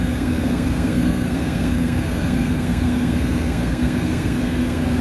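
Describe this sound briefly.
Ship's engine room with its large diesel machinery running, a loud unbroken drone with a steady hum held at one pitch throughout.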